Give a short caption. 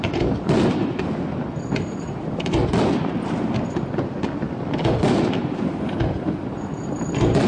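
Fireworks display.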